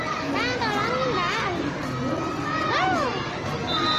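Several children talking at once around the stall, their high-pitched voices overlapping in excited chatter.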